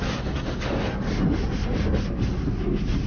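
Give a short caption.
Steady low rumble of a tunnel car wash heard from inside a car, as an attendant's hand-held wand sprays water over it.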